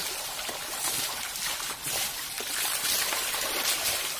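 Shallow stream water running, with repeated splashes as water buffaloes step through it and water is thrown over them.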